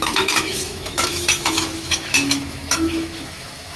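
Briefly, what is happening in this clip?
A metal slotted spoon scraping and clinking against a metal kadai as a thick onion-tomato paste is stirred and fried in oil and butter, with a soft sizzle. The paste is being roasted without water until the oil separates.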